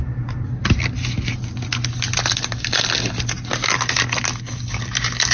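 A baseball card pack's wrapper being torn open and crinkled by hand. There are a few small clicks at first, then a dense run of crackling and ripping from about two seconds in.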